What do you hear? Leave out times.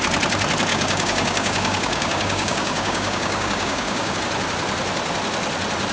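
Computer embroidery machines stitching.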